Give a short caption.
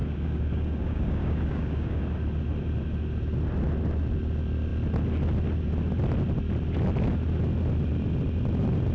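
Wind rushing over a helmet-mounted microphone on a moving sport motorcycle, loud and steady, with the motorcycle's engine note faintly underneath.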